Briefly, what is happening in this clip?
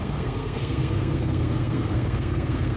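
A motorbike engine running steadily, a low even hum, with street noise around it.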